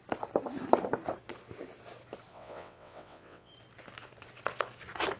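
Paper rustling and soft taps as a paperback book and its cover are handled and opened, in a few short rustles in the first second or so and again near the end.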